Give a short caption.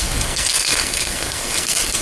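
Plastic wrapper of a 2023 Topps Series 2 baseball card pack crinkling in the hands as it is opened.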